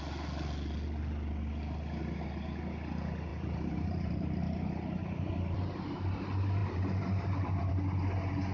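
Diesel engines of Hino trucks passing close by: a steady low engine hum as a loaded cargo truck pulls away, then a tanker truck's engine grows louder and pulsing from about six and a half seconds in as it passes right by.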